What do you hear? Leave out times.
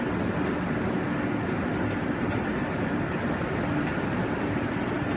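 Several vertical pellet mills running together alongside a belt conveyor carrying pellets: a steady, loud mechanical noise with a low hum.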